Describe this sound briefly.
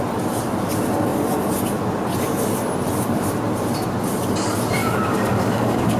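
Hands pinching and rolling a portion of soft bread dough into a ball on a floured wooden cutting board: faint rubbing and friction sounds.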